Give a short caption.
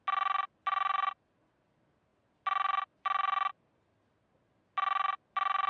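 Telephone ringing in a double-ring pattern.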